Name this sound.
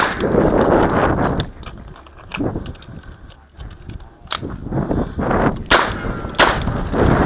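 revolver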